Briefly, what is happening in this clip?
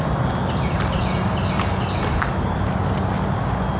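Crickets trilling in one steady high note.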